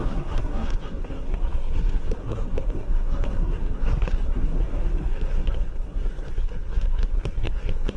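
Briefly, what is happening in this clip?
Wind rushing over the camera microphone on a fast mountain bike descent, mixed with tyres rolling on a wet gravel trail and the bike rattling over bumps in many short knocks.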